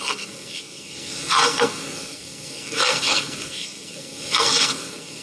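Straight razor blade being honed on a whetstone: short scraping strokes of the steel across the stone, four of them about one every one and a half seconds.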